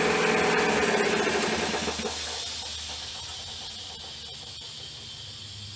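Bauer C-E1 high-pressure air compressor running with a steady hum, then winding down about two seconds in, leaving a quieter hiss of air and a low hum.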